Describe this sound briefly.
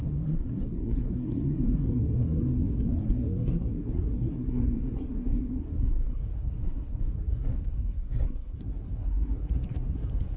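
Car driving in traffic: a steady low rumble of engine and road noise.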